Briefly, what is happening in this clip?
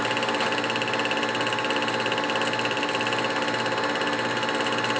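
Film projector running with a steady mechanical whir and hum, a fine rapid flutter underneath, unchanging throughout.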